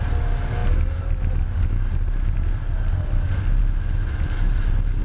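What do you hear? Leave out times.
Wheel loader's diesel engine and drivetrain running as the machine drives, a steady loud low rumble close to the mounted camera.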